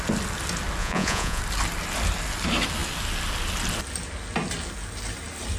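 A wooden spatula stirring a panful of vermicelli and vegetable filling as it fries: a steady frying hiss, with a few short scrapes of the spatula against the pan.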